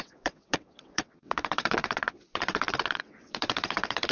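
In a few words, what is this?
chisel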